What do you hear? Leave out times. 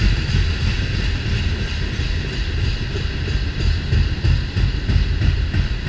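BNSF freight train of covered hopper cars rolling past.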